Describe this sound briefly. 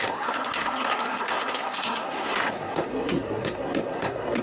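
Eggs and plastic items clicking and tapping as they are set by hand into clear plastic bins, in a quick irregular patter, with a steady hum underneath.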